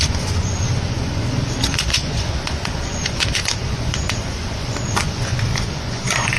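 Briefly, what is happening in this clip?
Hands handling candy and a plastic toy egg.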